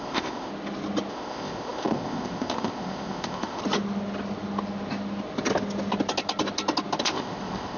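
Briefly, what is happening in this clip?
Metal diffusion-pump parts and a TIG torch handled on a steel welding table: scattered clinks and knocks.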